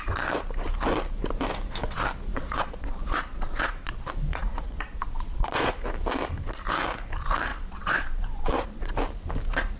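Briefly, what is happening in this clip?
Crunching and chewing as small blue-and-white candy pieces are bitten one after another: a dense, irregular run of sharp crackles and snaps.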